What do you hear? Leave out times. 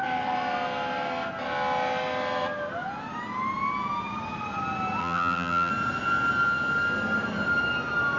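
Fire truck's Federal Q mechanical siren screaming as it winds up, holds and coasts back down again and again.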